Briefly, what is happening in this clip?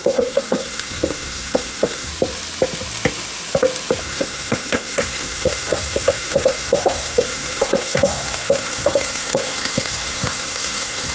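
Diced bell peppers, carrots and onion sautéing in butter in a nonstick frying pan: a steady sizzle, with a wooden spoon clacking and scraping against the pan as the vegetables are stirred.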